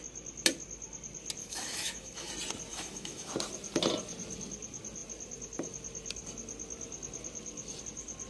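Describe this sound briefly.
A metal spoon scraping and clinking against a steel cooking pot as rice is turned over.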